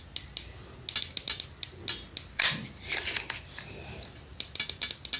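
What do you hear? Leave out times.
Small clear decorative crystal stones clicking and tapping against each other and the glass mirror as they are picked up, pressed and glued on with a hot glue gun. The clicks are irregular.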